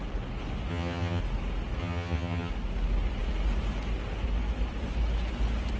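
Steady noise of a car driving through floodwater in heavy rain, heard from inside the car: a deep road and engine rumble under the wash of water and rain.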